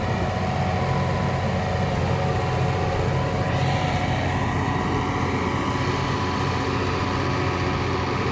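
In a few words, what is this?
reversing alarm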